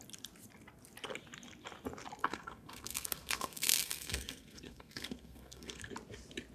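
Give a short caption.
Close-miked eating sounds: repeated bites, chewing and crunching of food.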